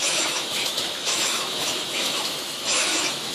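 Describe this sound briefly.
Automated lens-assembly inspection machine running: a steady hiss with rapid, irregular small clicks and clatter from its moving mechanisms.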